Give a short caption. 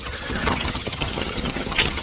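Mountain bike descending a dirt singletrack: tyres running over the trail, with many sharp knocks and rattles from the bike and a low rumble.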